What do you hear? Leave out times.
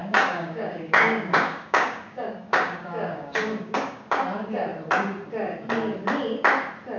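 Hand claps keeping a steady beat.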